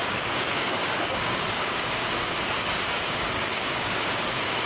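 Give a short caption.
Heavy rain falling steadily, a dense even hiss.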